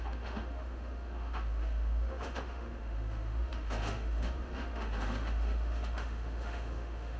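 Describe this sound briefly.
Hyundai R170W wheel excavator's diesel engine running steadily with a low drone as it digs.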